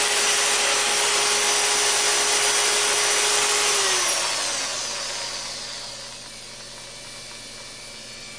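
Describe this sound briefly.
Makita 9227C rotary polisher motor and bevel gears running with a steady whine and no grinding, freshly packed with grease and thinned gear lube.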